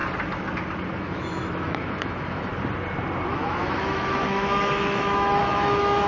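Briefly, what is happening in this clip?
Outdoor city traffic noise.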